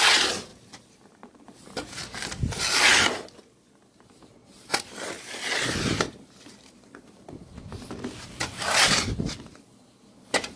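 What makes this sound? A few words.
snow shovel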